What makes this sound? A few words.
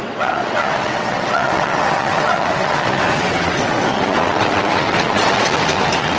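truck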